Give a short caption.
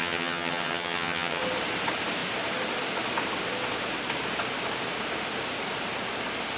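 Steady heavy rain falling, an even hiss.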